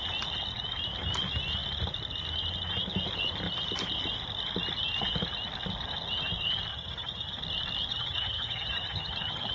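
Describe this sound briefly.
A dense, steady night chorus of many small calling creatures: rapid high-pitched chirps overlapping into one unbroken trilling that carries on throughout, with a few faint clicks over it.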